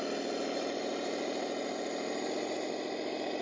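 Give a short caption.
Traxxas TRX-4 crawler on Traxx rubber tracks driving: the electric motor and gearbox whine steadily, the pitch shifting with speed.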